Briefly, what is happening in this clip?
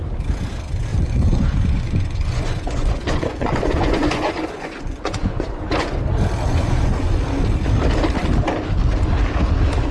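Cross-country mountain bike ridden over rough dirt and stone alley paths, with heavy wind buffeting the camera microphone. The bike rattles and knocks over bumps.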